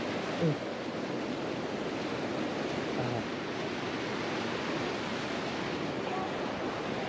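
Mountain stream cascading over boulders: a steady rush of white water.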